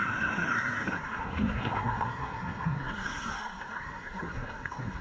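Underwater ambience picked up by a diving camera in its housing: a steady, muffled rushing noise of the water around a scuba diver.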